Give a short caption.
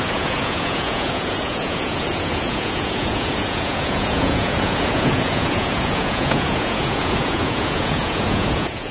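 Steady rushing of a mountain river flowing through a gorge.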